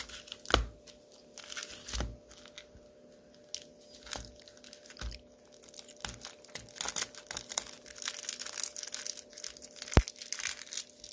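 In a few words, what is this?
cellophane wrapper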